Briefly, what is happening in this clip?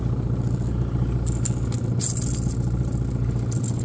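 Outboard motor running steadily at trolling speed, a constant low hum.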